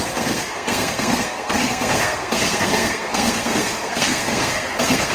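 Wheels of the Mumbai–Delhi CR Rajdhani's passenger coaches clattering over rail joints as the train passes at speed: a rhythmic clickety-clack of about two to three beats a second over a steady rush of running noise.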